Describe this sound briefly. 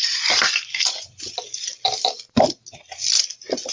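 Clear cellophane sleeve around a pack of specialty paper crinkling and crackling as hands work the paper inside it.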